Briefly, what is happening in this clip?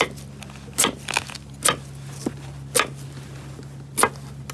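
Knife chopping through a Chinese yam (nagaimo) on a wooden plank.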